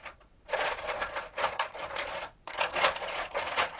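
A handful of paintbrushes rattling and clicking against each other and the brush tray as a hand rummages through them for a short flat brush. The clatter starts about a second in and runs on with one brief pause.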